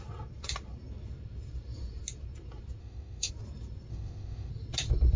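CIVIVI Elementum Mini folding knife with brass handles being worked by hand: a brief rustle of handling, then four sharp metallic clicks a second or more apart as the blade is snapped open and shut, the last click the loudest.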